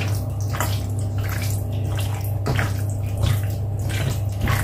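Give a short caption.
Wet squelching of a hand kneading raw boneless chicken wings in a sticky marinade in a bowl, in irregular squishes. A steady low hum runs under it.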